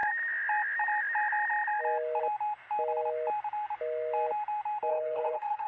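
Telephone tones with the thin sound of a phone line: quick repeated beeps and a steady high tone. From about one and a half seconds in comes a North American busy signal, a low two-note tone sounding half a second on and half a second off.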